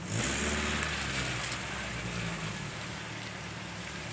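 Engine of a lifted, solid-axle-swapped Chevy Tracker running as it crawls along a muddy trail. The engine note rises briefly about a third of a second in, then settles back to a steady low running sound.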